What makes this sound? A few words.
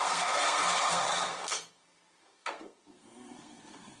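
starter motor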